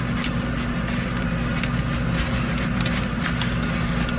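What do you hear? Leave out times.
Steady low hum with a few faint light ticks as blue painter's tape is pressed along the edge of the plastic dash panel.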